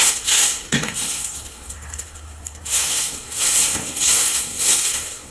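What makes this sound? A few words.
snack flakes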